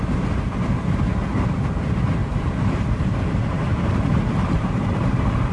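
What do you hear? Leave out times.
Steady low rumble of a car driving on the highway, heard from inside the cabin, mixed with noise from strong wind.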